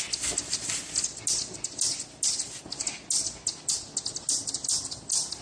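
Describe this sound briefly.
Dry fallen leaves crackling and rustling in quick, irregular ticks as something moves through the leaf litter.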